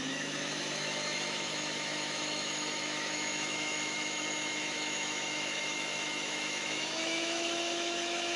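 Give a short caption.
Zelmer 919.0 washing vacuum cleaner's suction motor running steadily without cutting out, now that its faulty power switch has been replaced.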